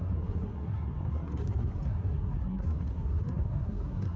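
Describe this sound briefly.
Steady low rumble of a car's engine and tyres heard from inside the cabin while driving along a road.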